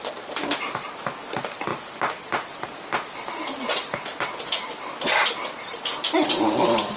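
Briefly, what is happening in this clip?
Bedlington terrier making funny warbling, cooing whines in short bouts, with many sharp clicks, like claws on a tiled floor.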